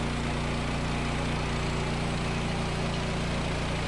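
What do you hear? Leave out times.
Woodland Mills HM130 band sawmill's gasoline engine running steadily while the blade cuts through a log.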